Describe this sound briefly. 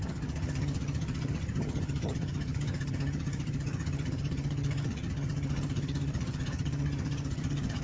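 Engine of a motorized outrigger boat (bangka) running steadily underway, with water rushing past the hull and bamboo outriggers.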